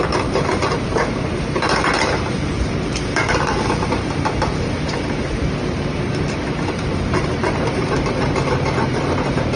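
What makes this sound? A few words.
frying pan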